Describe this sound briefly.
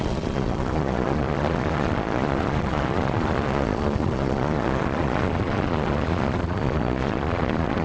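DJI Phantom quadcopter's four motors and propellers running steadily, heard from the GoPro Hero 3 mounted on it, with a low hum under wind rush on the microphone.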